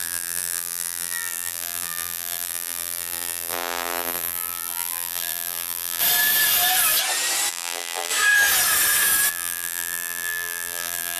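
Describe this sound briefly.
Handheld electric marble cutter with a diamond blade cutting a wet stone slab: a steady motor whine with a grinding hiss that swells several times as the blade bites deeper.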